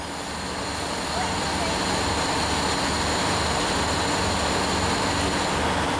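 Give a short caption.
Diesel railcar train pulling slowly into a station platform: its engines running and wheels rolling, getting louder as the cars draw alongside.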